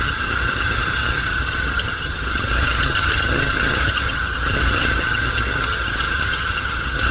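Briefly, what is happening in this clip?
A camera drone's propellers whining at a steady pitch throughout, over low wind rumble.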